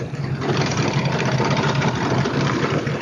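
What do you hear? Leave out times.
River water splashing and trickling, with a few short knocks.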